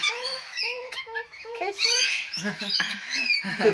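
A caged corella making a series of short chattering notes with small gaps between them.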